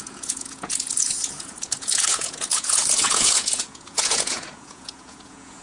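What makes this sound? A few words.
cellophane wrapper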